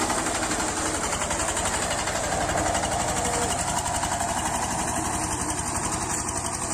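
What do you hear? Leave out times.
Two-wheel walk-behind power tiller's single-cylinder diesel engine running steadily under load as it ploughs wet paddy mud.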